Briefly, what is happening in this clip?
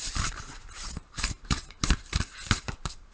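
A deck of tarot cards being shuffled by hand, the cards snapping and slapping against each other in an irregular run of quick sharp clicks.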